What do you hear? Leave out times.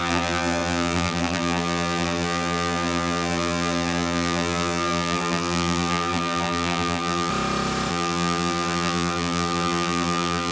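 Parkside PGI 1200 B2 inverter generator's small four-stroke engine running at a steady speed under a light load, a small transformer.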